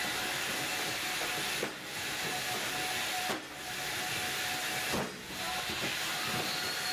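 A loud, steady hiss that dips briefly about four times, with faint knocks of cardboard boxes being lifted and set down on a roller conveyor.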